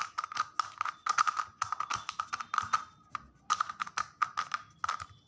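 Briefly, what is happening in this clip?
A 2x2 puzzle cube turned quickly by hand, its plastic layers clicking and clacking in fast runs of turns. There are three runs with short pauses between them, as a corner-swap algorithm is carried out.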